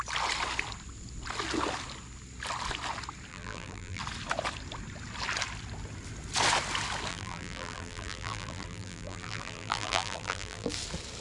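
Shallow water splashing and sloshing every second or two, the loudest splash about six and a half seconds in, over a steady low rumble.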